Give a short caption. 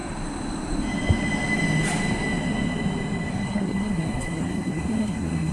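Stadler Citylink tram-train pulling in and braking to a stop past the platform, its running gear and motors humming steadily.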